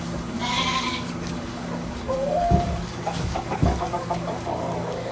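Soft, scattered calls from silkie chickens and Southdown lambs: short clucks and peeps mixed with brief bleats, over a steady low hum. Two dull knocks fall about two and a half and three and a half seconds in.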